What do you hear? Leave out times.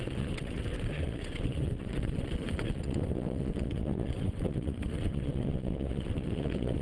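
A mountain bike rattling down a rocky, gravelly trail, with wind buffeting the microphone: a dense, rough noise broken by many small knocks.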